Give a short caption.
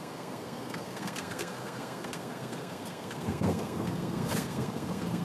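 Boeing 737-300 landing rollout heard from inside the cockpit: a steady rush of air and rumble.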